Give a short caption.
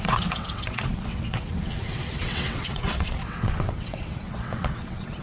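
Steady, high-pitched insect chorus.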